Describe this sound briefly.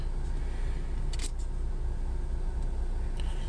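Steady low rumble inside a Toyota Corolla's cabin.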